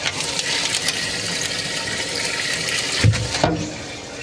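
Water splashing and sloshing for about three seconds, ending in two sharp knocks.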